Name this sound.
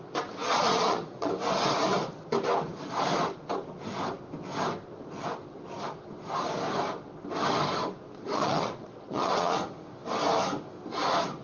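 surform rasp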